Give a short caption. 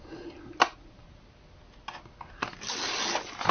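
Paper and card being handled on a work table: about five sharp taps and clicks.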